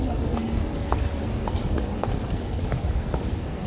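Footsteps of someone walking on a paved path, short clicks at about two steps a second, over a steady low rumble.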